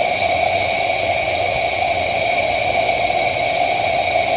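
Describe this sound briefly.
Steady, even hiss with a low hum, the unchanging noise of a small action camera's microphone.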